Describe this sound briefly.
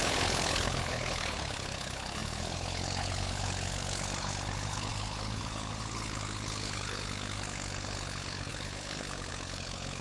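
Modified farm tractor's engine working hard through deep mud and water, its pitch rising and falling with the throttle, over a rushing haze of splashing spray.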